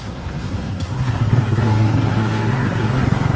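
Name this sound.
engine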